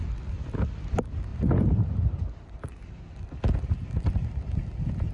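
A gust of wind at about 62 mph battering the microphone, a deep rushing roar with a few sharp clicks. It is loudest at first and again about one and a half seconds in, drops off suddenly before the halfway point, then surges back in shorter gusts.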